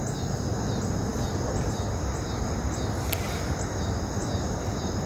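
Crickets trilling in a steady chorus of several overlapping high tones over a low steady background rumble. A single sharp click comes a little past halfway.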